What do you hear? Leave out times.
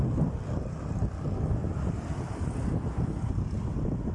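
Wind rumbling on the microphone while moving along the road, mixed with the hum of passing road traffic.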